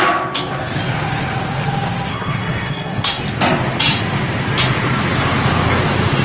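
A steady low engine hum, with a few sharp clicks about a second apart near the middle.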